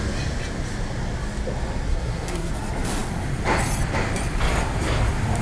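A broad metal spatula scraping across a flat steel griddle as it slides under a thin crepe, several short scrapes from about halfway through, over a steady low background rumble.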